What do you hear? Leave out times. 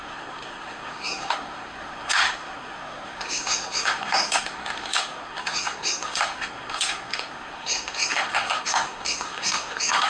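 Plastic housing of a Nikon SB900 flash being handled and worked in the hands.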